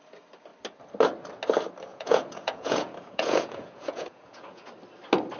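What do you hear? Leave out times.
Irregular clicks, taps and knocks as the door of a Zenith STOL CH 750 light aircraft and its hinge fittings are worked by hand at the door opening.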